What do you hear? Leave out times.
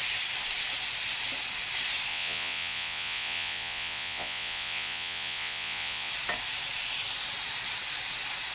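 Chopped onion sizzling softly in a pan; after a brief break a louder, steady sizzle of chopped peppers, tomatoes and onion frying.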